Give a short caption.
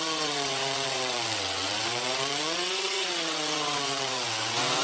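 Stihl gas chainsaw on a micro chainsaw mill, ripping lengthwise down through a standing black cherry log.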